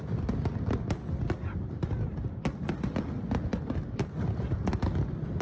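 Aerial fireworks display: shell bursts going off in a rapid, continuous barrage of bangs, several a second, over a steady low rumble.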